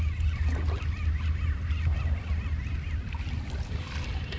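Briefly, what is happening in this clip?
Spinning reel being cranked to bring in a hooked bass, with scattered clicks and splashes at the water's surface over a steady low wind rumble on the microphone.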